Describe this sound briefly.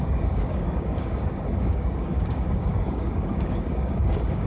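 Cabin noise of an Airbus A319 taxiing: a steady low rumble from the idling engines and the rolling airframe, with faint clicks and rattles now and then.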